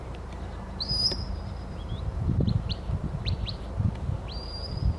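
Shepherd's whistle commands to a working sheepdog: a sharply rising high note held for about a second, four short upward chirps, then another rising, long-held whistle near the end.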